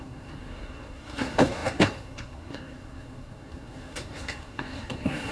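Setup knocks at a milling machine vise holding an aluminium cylinder head: two sharp knocks close together a little under one and a half seconds in, then a few lighter clicks and a short scrape near the end.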